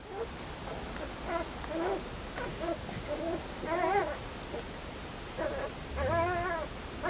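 Newborn Saarloos wolfdog puppies whimpering while nursing: a string of short high squeaks that become longer whines, three drawn-out arching ones in the second half. A brief low bump sounds as it opens.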